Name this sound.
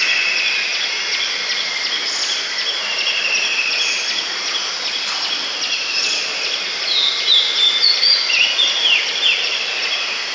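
insects and birds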